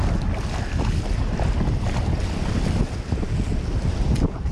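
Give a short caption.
Wind buffeting an action camera's microphone in a heavy, steady rumble, with small waves washing onto the sand at the shoreline.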